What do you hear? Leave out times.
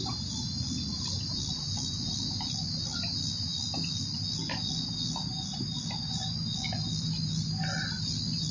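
Steady high-pitched chorus of insects chirring, with a faint low rumble beneath and a few light ticks.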